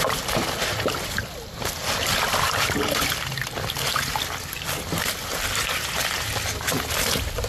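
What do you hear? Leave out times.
Water splashing and sloshing.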